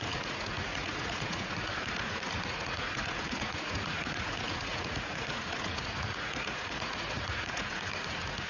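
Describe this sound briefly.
HO-scale model E5 series Shinkansen running past on KATO Unitrack: a steady rushing with rapid clicks as its wheels cross the track joints.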